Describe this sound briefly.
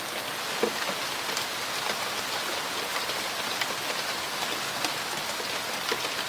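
Steady rain falling on banana leaves and climbing vines: an even hiss of drops with many small sharp ticks of drops striking the leaves.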